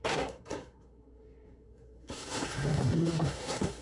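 Two or three sharp knocks, then a dense crinkling and rustling of plastic wrap and cardboard as a plastic-wrapped square pan is pulled out of its shipping box.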